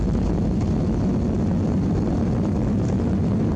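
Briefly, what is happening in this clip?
Steady loud cabin noise of an Airbus A320 heard over the wing, engines and rushing air, through final approach and touchdown with flaps down.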